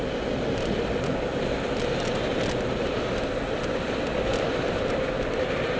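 Steady road noise inside a moving car's cabin: an even rumble of engine and tyres with a constant hum.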